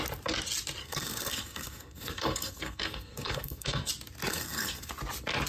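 A deck of cards being hand-shuffled, the cards slapping and riffling against each other in a string of irregular sharp clicks and crackles.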